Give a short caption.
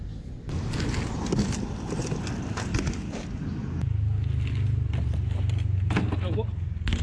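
BMX bikes on concrete: a low rolling rumble broken by many sharp clattering knocks as bikes land and drop to the ground, with voices now and then.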